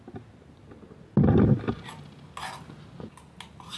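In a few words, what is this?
handling noise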